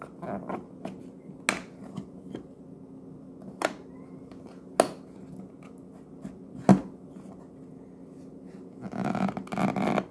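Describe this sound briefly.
Plastic Play-Doh Fun Factory extruder being worked by hand: scattered sharp plastic clicks and knocks.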